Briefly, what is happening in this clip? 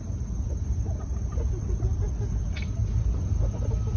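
A hen clucking faintly in short, low, scattered notes, over a steady low rumble.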